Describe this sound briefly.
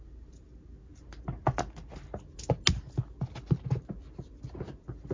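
A cat playing with a string toy on a towel over carpet: scattered clicks, scuffles and thumps from its paws and claws.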